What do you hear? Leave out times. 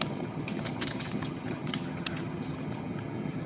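Steady low hum with scattered sharp clicks and taps.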